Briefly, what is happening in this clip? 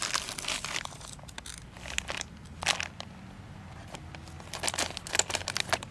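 Nylon zip ties handled over their clear plastic bag.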